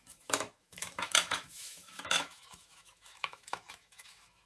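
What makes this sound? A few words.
scissors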